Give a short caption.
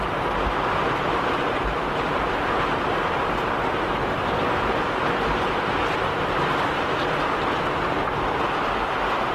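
Steady downpour of rain from a thunderstorm cell.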